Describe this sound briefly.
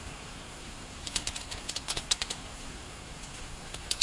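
Computer keyboard typing in several quick bursts separated by short pauses.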